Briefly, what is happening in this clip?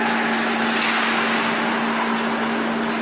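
Steady noise of an ice hockey rink during a game, with a constant low hum.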